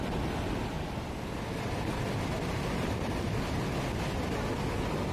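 Torrent of muddy floodwater rushing, a steady, even rush of water.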